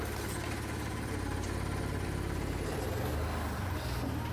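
Small truck's engine idling steadily, a low hum that grows a little louder about three seconds in.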